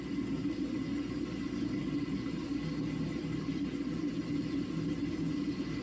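Stove burner heating a covered pan of simmering pork adobo: a steady low rumble.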